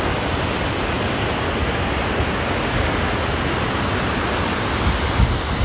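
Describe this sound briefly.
Steady rushing of the Grand Falls waterfall and rapids on the Exploits River.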